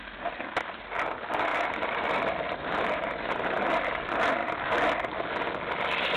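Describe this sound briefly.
Skateboard wheels rolling over rough asphalt, a steady grinding rumble broken by frequent sharp clicks and clacks of the board.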